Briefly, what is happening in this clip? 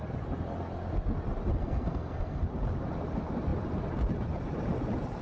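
Wind buffeting the microphone and road noise while riding a motorcycle through city traffic.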